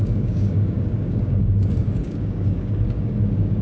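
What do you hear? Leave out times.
Car driving at low speed, its steady low road and engine rumble heard from inside the cabin.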